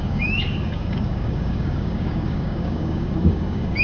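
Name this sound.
bird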